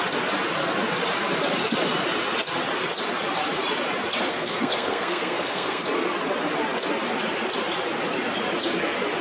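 A bird chirping: about a dozen short, sharp, high chirps, each dropping quickly in pitch, spaced irregularly about once a second over a steady hiss of forest ambience.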